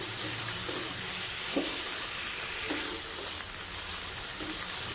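Chicken breast strips with onion and ginger sizzling steadily in a little oil in a non-stick pan, stirred and turned with a wooden spatula.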